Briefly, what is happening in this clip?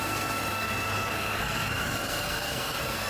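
Handheld electric rotary polisher running with its pad pressed against a car door's paintwork, buffing out scuffs and scratches.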